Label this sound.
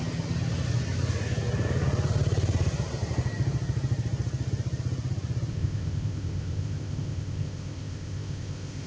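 vehicle engine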